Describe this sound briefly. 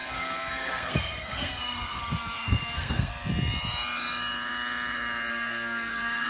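Synergy N5C radio-controlled helicopter with an OS 55HZR nitro engine and rotors running in flight. Its pitch rises and falls continually as it swoops through mild 3D manoeuvres.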